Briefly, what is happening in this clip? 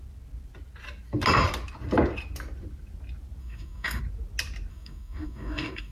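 Mostly quiet, with a few light knocks and clicks of a thin wooden strip being handled and set down on a miter saw's table.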